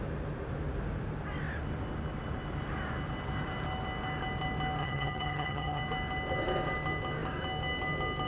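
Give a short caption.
Dutch level-crossing warning bells ringing in rapid, even strokes as the crossing activates and the barriers lower.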